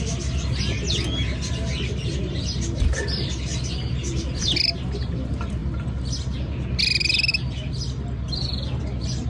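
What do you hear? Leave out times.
Domestic canary giving short, loud, bright calls, four in all, over a steady background of faint twittering chirps.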